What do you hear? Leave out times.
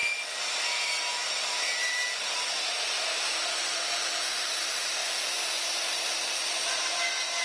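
Vertical bandsaw cutting through a cast iron bar.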